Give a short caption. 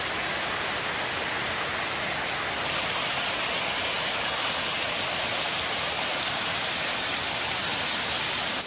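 Zealand Falls, a mountain stream cascading over rock ledges, rushing steadily.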